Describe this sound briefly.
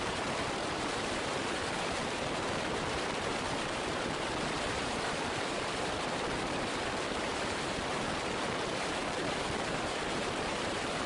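Steady rush of wind blowing over a microphone held out of a moving car's window, with road noise underneath.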